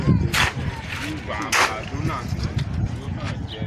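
A long-handled digging tool striking hard ground twice, two sharp blows a little over a second apart, with people talking in the background.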